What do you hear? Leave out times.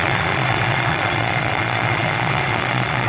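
Airbus A320-232's IAE V2500 jet engines running as the airliner rolls out along the runway after landing, a steady roar that slowly fades as the aircraft moves away.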